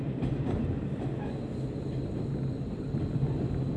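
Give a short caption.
Interior running noise of a KiHa 40 diesel railcar: a steady diesel engine drone with wheel-on-rail rumble and clatter.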